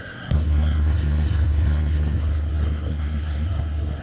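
Steady low rumble of a ferry's engines and machinery heard inside a passenger lounge, cutting in abruptly with a click about half a second in; before it, only quiet room tone with a faint high whine.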